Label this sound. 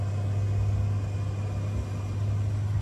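truck engine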